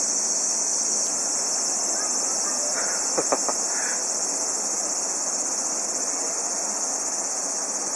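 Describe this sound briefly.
Steady, high-pitched chorus of insects singing without a break.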